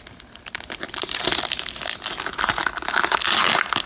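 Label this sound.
foil wrapper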